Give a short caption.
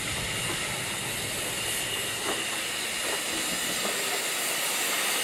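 A narrow-gauge steam train running at a distance.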